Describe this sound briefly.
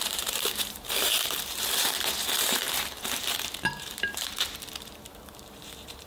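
Plastic cling wrap crinkling and rustling in irregular bursts as hands handle and peel it from a disc of chocolate truffle mixture, with quieter stretches between.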